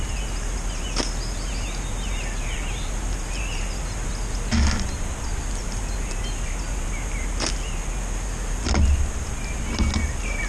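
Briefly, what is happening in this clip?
Scattered sharp clicks and knocks of fishing tackle being handled at the bankside, over a steady high hiss with faint bird chirps.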